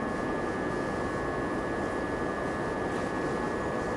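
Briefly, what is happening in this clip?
Steady room noise of a large hall: a continuous hum and hiss with faint, steady high whining tones, and no speech.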